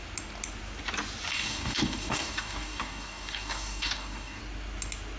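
Keys of a laptop keyboard being tapped: about a dozen light, irregular clicks, with a louder pair about two seconds in.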